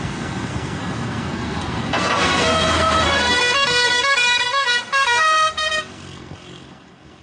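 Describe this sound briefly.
Pakistani buses and a decorated truck passing on a highway, engines and tyres running, with multi-note pressure horns sounding short tunes.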